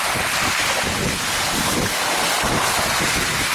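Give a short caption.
Wind buffeting the microphone over waves washing and breaking around reef rocks, rising and falling in gusts.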